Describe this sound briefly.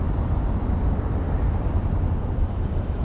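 Car driving through city traffic: a steady low rumble of engine and tyre noise.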